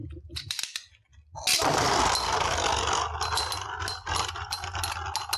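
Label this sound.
spinning tops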